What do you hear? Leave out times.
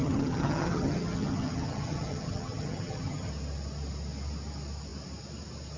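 Motor vehicles passing by over a steady low engine hum.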